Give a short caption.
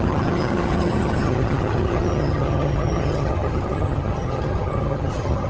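GE B23-7 diesel locomotive of a work train running with a steady low engine rumble that slowly fades.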